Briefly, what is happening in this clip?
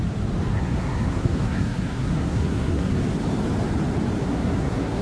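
Heavy surf: large ocean waves breaking and foaming whitewater rushing up the beach, a loud, dense, steady rush of noise.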